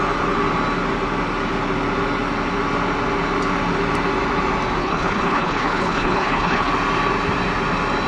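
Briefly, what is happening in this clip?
Steady machine drone with a constant low hum and a thin high whine over it, unchanging throughout.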